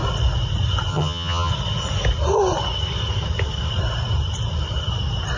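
Crickets chirping steadily, with a few faint knocks of footsteps on a wooden suspension footbridge deck. One brief louder squeak comes about halfway through.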